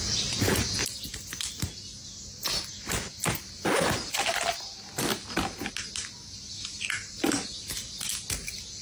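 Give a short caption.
Long fingernails tapping and clicking on cosmetics packaging (a cardboard box, a lipstick tube) and on a leather handbag, in irregular taps and quick runs, with brief stretches of handling rustle.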